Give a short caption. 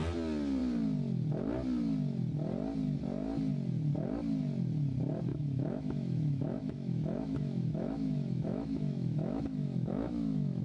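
Kawasaki Ninja 300's parallel-twin engine free-revved through a Leo Vince EVO2 exhaust: repeated throttle blips, each rising and falling in pitch.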